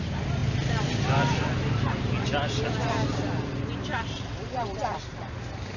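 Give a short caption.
Indistinct voices.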